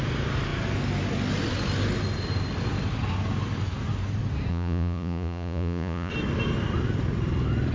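Heavy motorbike and scooter traffic running past close by, with a city bus passing at the start: a steady, loud mix of small engines and tyre noise.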